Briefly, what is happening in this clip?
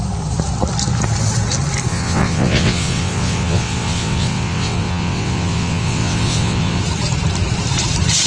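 Long-tailed macaque eating ripe mango.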